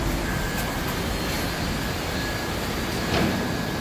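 R68A subway train pulling to a stop at the platform: a steady rumble and hum from the cars, with a brief louder noisy surge about three seconds in.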